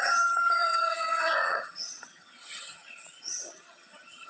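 A rooster crowing, one long held call that ends about two seconds in, followed by small birds chirping faintly.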